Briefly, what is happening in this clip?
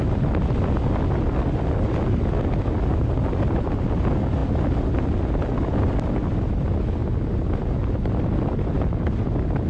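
Steady wind noise buffeting the microphone, over the low road rumble of a moving vehicle, with no sudden events.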